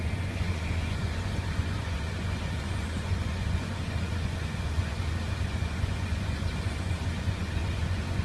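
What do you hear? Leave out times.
Steady low hum of an idling engine.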